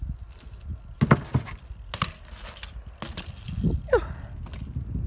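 BMX bike ridden on an asphalt street: low tyre rumble with a few sharp clacks and knocks from the bike, and a brief falling squeak about four seconds in.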